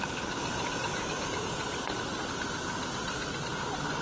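A small live steam garden-railway locomotive running as it pulls its coaches away: a steady hiss with faint light ticks. One sharp click about one and a half seconds in is the loudest sound.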